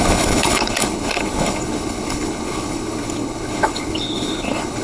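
Camera gear being handled on a tripod: a quick cluster of sharp clicks and taps in the first second and a half, then near quiet with one small click and a faint short high tone about four seconds in.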